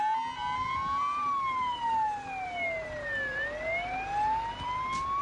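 A siren wailing: its pitch rises for about a second and a half, falls slowly for about two seconds, then rises again.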